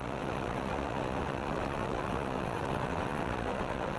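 Floodwater rushing through a swollen river: a steady, unbroken roar of churning water.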